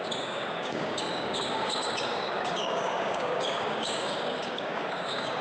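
A table tennis rally: the ball clicks sharply off bats and table several times a second. More ball hits from other tables in the sports hall mix in.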